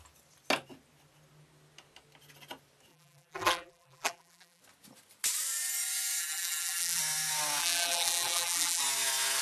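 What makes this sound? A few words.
jigsaw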